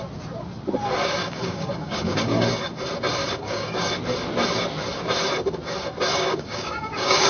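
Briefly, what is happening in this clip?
Hand plane shaving the edge of a wooden board in repeated push strokes, each pass a rasping hiss of the blade lifting a curled shaving.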